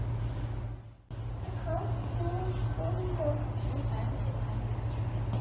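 A steady low mechanical hum, with faint voices talking over it for a couple of seconds. The sound cuts out almost completely for a moment about a second in.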